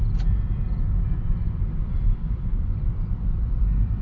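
Steady low rumble of tyre and road noise inside a Tesla Model 3's cabin as the electric car rolls slowly across asphalt on Autopilot, with one sharp click about half a second in.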